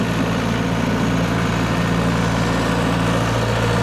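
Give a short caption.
ISEKI T625H 62 hp tractor's diesel engine running steadily at low engine speed while the tractor drives slowly, with an even, unchanging note.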